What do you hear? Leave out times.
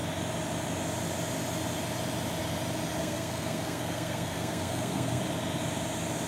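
Steady machine hum in an endoscopy procedure room, with one constant mid-pitched tone over lower humming lines and no change in level.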